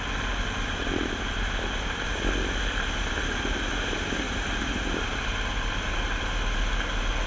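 Copperhead surface-drive mud motor running steadily, pushing a jon boat along at a constant throttle.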